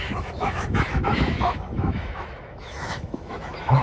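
German shepherd making a string of short, breathy play noises while roughhousing.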